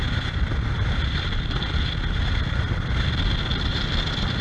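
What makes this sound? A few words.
motorcycle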